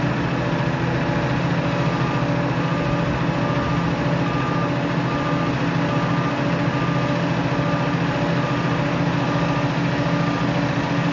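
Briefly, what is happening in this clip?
The heavy engine of a tracked BZI Xtreme telehandler runs steadily. A reversing alarm beeps on and off through stretches of it as the machine moves on the trailer.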